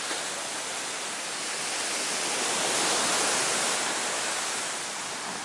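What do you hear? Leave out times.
Ocean surf breaking and washing up a sandy beach.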